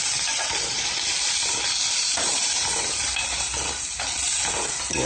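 Kidneys and sliced onions sizzling in a metal frying pan, with a few sharp clicks of a knife blade stirring against the pan.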